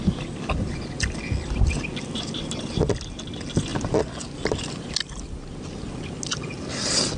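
Fresh leafy greens rustling and crackling as they are picked up, torn and folded by hand into a wrap, with scattered sharp clicks and soft chewing sounds.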